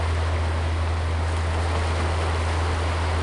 福德古井, Huxi Township - the Waves
At the beach, sound of the Waves, Distant fishing vessels
Zoom H2n MS+XY